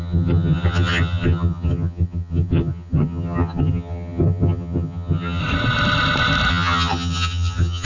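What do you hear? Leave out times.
Scuba regulator breathing heard underwater through the camera housing. Several long hissing inhalations carry a steady whistle, and between them exhaled bubbles crackle and rumble irregularly.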